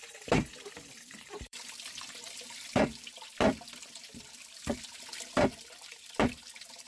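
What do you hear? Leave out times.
Water running and splashing, as at a tap or washing basin.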